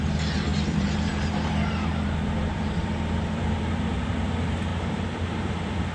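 A vehicle's engine and road noise heard from inside the cabin while driving at a steady speed: a low, even engine hum under tyre and wind hiss.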